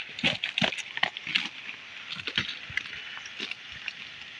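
Footsteps and brushing through forest undergrowth: irregular crunches and snaps of leaf litter, twigs and leaves. They thin out about three and a half seconds in, leaving a steady faint hiss.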